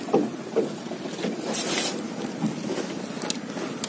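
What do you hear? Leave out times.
Water lapping and sloshing against a small boat's hull, with scattered light knocks and clicks.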